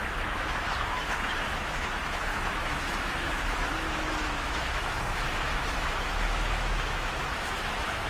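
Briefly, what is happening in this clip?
Steady splashing rush of water from small fountain jets bubbling up in a shallow pool.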